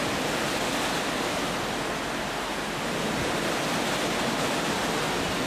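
Steady, loud rushing noise of wind and a rough, wind-whipped sea.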